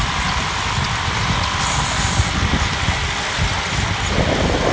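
Wind buffeting the microphone of a phone carried on a moving road bike, a loud unsteady rumble over the steady hiss of tyres on asphalt.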